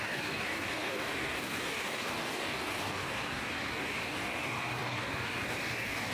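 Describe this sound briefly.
Road traffic: cars driving past close by on a city boulevard, a steady mix of engine and tyre noise that swells as individual cars pass.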